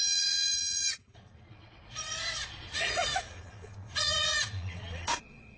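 A young goat lets out a loud, long bleat lasting about a second, followed by three shorter calls. A sharp click comes near the end.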